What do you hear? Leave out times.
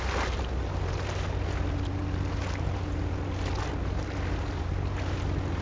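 Steady low rumble of a large container ship passing close by.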